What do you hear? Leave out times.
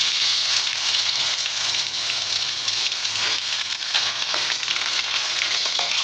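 Slabs of firm tofu sizzling loudly in hot oil in a wok, a steady frying hiss.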